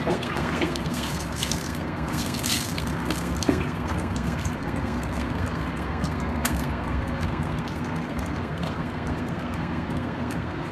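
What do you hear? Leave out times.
Water running and splashing as soap is rinsed off a dog's coat: a steady rush of water.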